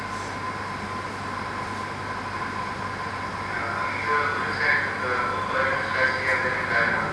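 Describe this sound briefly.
Steady room hum and hiss, with a constant mid-pitched tone, typical of a PA system or projector in a lecture hall.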